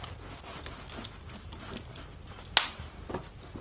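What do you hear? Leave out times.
Log fire in an open hearth crackling.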